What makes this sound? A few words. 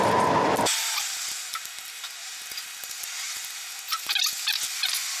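hand tools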